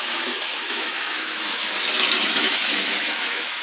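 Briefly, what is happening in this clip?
Tri-ang OO gauge model Class 31 diesel locomotive running on track: its electric motor whirring and wheels rolling on the rails.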